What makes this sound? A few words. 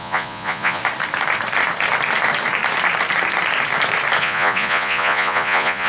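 audience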